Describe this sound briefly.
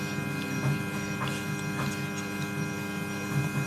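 Steady electrical mains hum, a constant buzz made of several even tones. A few light clicks and taps come from handling the phone circuit board and its holder clamps.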